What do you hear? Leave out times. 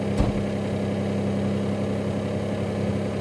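Cold start of a turbocharged Mazda MX-6 engine, not run all night.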